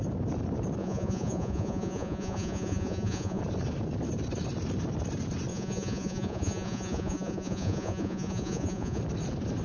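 Pickup truck driving on a rough dirt and gravel road: a steady, loud rumble of tyres and body over the track, with crackling from gravel under the tyres.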